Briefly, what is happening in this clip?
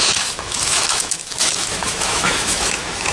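Loose gravel crunching and scattering in irregular scuffles under two puppies' paws and bodies as they wrestle.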